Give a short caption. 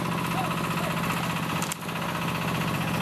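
An engine running steadily with an even low hum, probably driving the hoist that lifts fish crates off the boat, with a few sharp knocks along the way.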